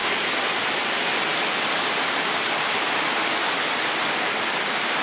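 Heavy rain pouring down, a dense, even hiss that stays steady throughout.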